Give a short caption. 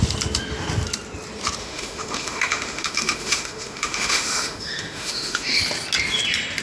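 French bulldog puppies mouthing and nosing a scrap of wooden board on concrete: scattered small clicks and scrapes.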